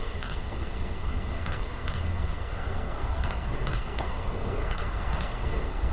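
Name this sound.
computer clicks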